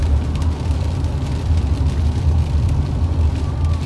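Low, steady rumble of a car's engine and tyres heard inside the cabin while driving in rain, with faint scattered ticks of raindrops on the glass.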